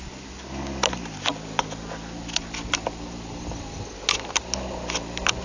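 Distant jeep engine running as it drives up the dirt track, its pitch dipping and rising twice as it changes speed. Sharp clicks sound close to the microphone throughout, louder than the engine.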